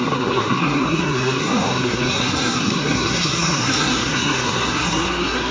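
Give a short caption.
Matador Shantui crawler excavator's diesel engine running steadily under load while the machine digs and swings in mud.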